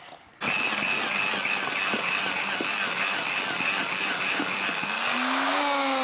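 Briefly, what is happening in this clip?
Corded electric drill spinning a wire brush inside a moka pot's water chamber filled with gravel and wet sand, scouring off rust with a grinding rattle. The motor's pitch wavers under load.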